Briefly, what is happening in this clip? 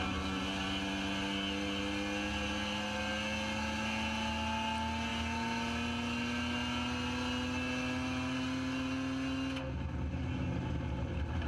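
Spec RX7 race car's 12A rotary engine under full throttle.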